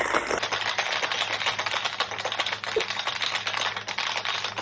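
Ice cubes rattling fast and hard inside a copper-coloured metal cocktail shaker as it is shaken by hand. This is the wet shake with ice that chills an egg-white drink after its dry shake.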